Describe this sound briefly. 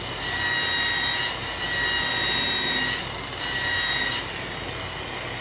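Rotary buffer with a compounding pad running on bare aluminum sheet during the first, coarse compounding pass.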